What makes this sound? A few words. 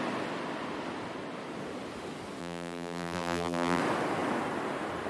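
ocean waves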